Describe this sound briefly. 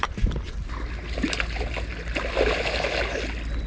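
Wild carp splashing in shallow flooded water as they spawn.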